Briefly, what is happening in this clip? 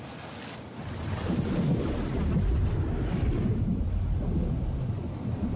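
Ocean ambience.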